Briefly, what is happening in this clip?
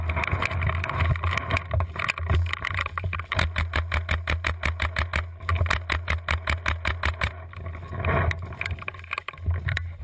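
Handling and movement noise on a camera mounted on the barrel of a Tippmann A5 paintball marker as the player runs: a heavy low rumble with a rattle.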